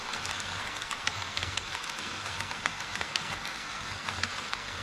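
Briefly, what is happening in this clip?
HO scale model trains, an E5 series Shinkansen and a container freight train, running on KATO Unitrack past the microphone: a dense, fast clicking rattle of metal wheels on the track joints with a low motor hum underneath.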